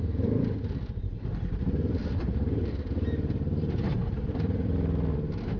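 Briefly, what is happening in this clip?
Polaris RZR XP 1000 side-by-side's parallel-twin engine working at low speed over rocks.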